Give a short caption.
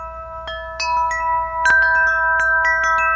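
Wind chimes ringing.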